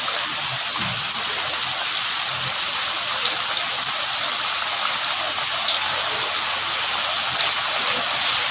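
Spring rolls deep-frying in hot oil: a steady sizzling hiss with scattered small crackles and pops, breaking off briefly near the end.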